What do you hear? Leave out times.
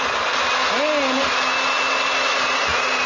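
Countertop blender running steadily at speed on its icy-drink setting, crushing ice into red Kool-Aid to make a slushie. A loud, even motor noise with a steady high whine over it.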